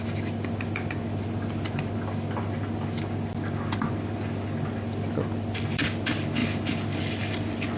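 Hands pressing a ham-and-cheese cutlet into panko breadcrumbs in a stainless steel tray: soft scratching and rustling of crumbs with a few light clicks, busiest about five and a half seconds in, over a steady low hum.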